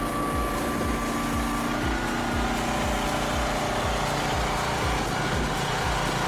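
The small engine of a QH12 Chinese mini excavator runs steadily while the boom and bucket are worked from the joystick levers.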